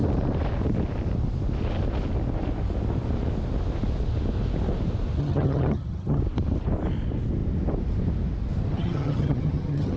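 Strong wind buffeting the microphone in a steady low rumble, with surf breaking on the shore underneath.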